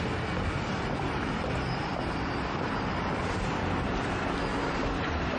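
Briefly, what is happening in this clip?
Steady hum of city traffic noise, with a few light taps of footsteps on stone steps.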